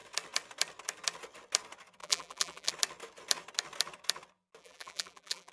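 Typewriter keys clacking in a quick, uneven run of keystrokes, several a second, with a short break about four and a half seconds in before the typing resumes more softly.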